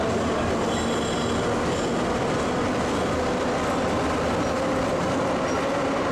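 Vintage subway train running along the track, heard from inside the car: a loud, steady rumble and rattle of wheels on rail, with a faint high wheel squeal about half a second in.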